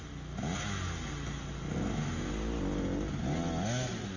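Enduro motorcycle engine revved in several separate bursts, each rising and falling in pitch, over a steady lower engine note, as the bike works on a steep climb.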